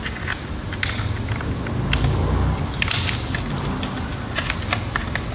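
Light plastic clicks and taps of small wiring connectors being handled and plugged in by hand: a few scattered clicks, the sharpest about two and a half seconds in.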